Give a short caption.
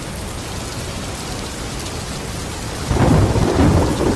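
Steady rain hissing.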